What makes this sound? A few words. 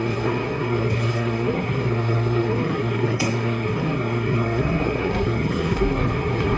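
spoon on glass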